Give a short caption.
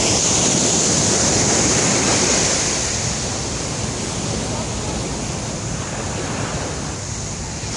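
Ocean surf breaking on a sandy beach. Three waves crash and wash up the shore.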